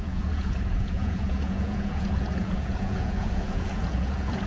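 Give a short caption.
Triple Mercury 600 hp V12 Verado outboards idling at low speed, a quiet steady low hum over water churning from the props.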